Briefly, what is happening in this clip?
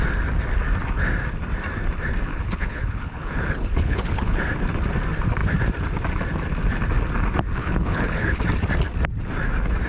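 A vehicle running on the move, with wind rumbling on the microphone; the sound dips for an instant a few times.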